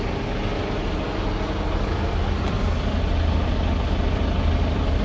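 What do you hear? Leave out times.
Scania R tractor unit's diesel engine idling steadily, heard from inside the cab.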